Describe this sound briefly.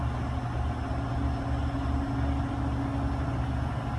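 Steady low mechanical hum with a few faint, brief ticks.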